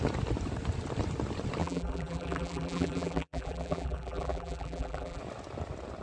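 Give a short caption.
Heavy rain falling on a road and roadside vegetation, a dense, steady patter.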